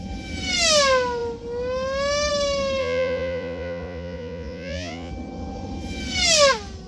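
Electric pylon-racing (F3E) model aircraft's motor and propeller whining as it laps the pylon at speed. The loudest moments come about a half and six seconds in, as it passes close, and each time the pitch drops sharply as it goes by.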